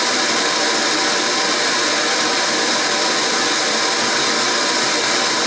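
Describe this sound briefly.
Pink noise played as a test signal through a Diamond Audio MS65 Neo 6.5-inch mid-range speaker in a motorcycle fairing pod, for a frequency-response measurement: a loud, steady, even hiss, thin in the deepest bass.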